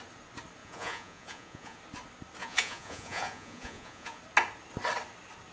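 Metal ladle scraping and clicking irregularly against a dry metal kadai while stirring sugar melting in the hot pan to caramelize it.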